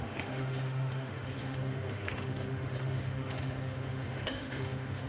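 Hand squishing and kneading a thick, wet pakora batter of ground chana dal and goat brain in a glass bowl: a continuous soft squelching with a few faint ticks.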